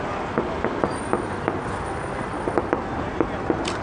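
Fireworks display heard from a distance: irregular sharp bangs, two or three a second, with a pause of about a second in the middle, over a steady background noise.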